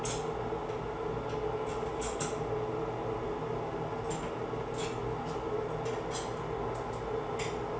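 Scattered short scratchy clicks of a screw tip being pushed through a metal towel bar bracket to mark the drywall, and of the bar being handled, over a steady low hum.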